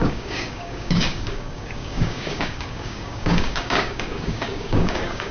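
Footfalls of walking lunges landing on the floor: a few scattered dull thumps, irregular and a second or more apart.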